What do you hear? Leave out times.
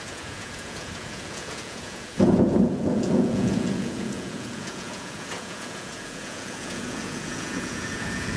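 Thunderstorm: steady rain.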